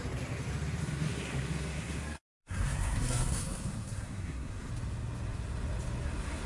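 Motor vehicle engines running and passing on the road, over a steady low engine hum. The sound cuts out briefly just under two and a half seconds in, then returns louder.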